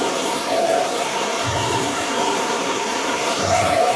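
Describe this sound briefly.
Handheld hair dryer running steadily, blowing on thick natural hair: a constant rush of air with a steady whine in it.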